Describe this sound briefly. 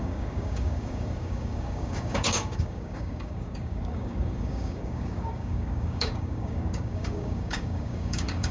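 Light metallic clicks of a spanner working a nut on an AirMan compressor's engine-speed adjustment, irregular and scattered.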